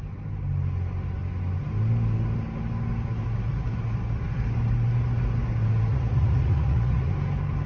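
Cadillac CT4-V Blackwing's twin-turbo V6 with catless downpipes, heard inside the cabin while cruising: a steady low exhaust drone over road noise. It steps slightly in pitch about two seconds in and again near the end.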